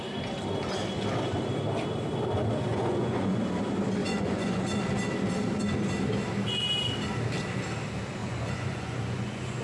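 Electric street tram passing close by on its rails: a steady rumble with rapid clicking in the middle and a short shrill sound about six and a half seconds in, over city street traffic.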